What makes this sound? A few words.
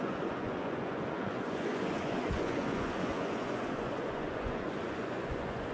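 river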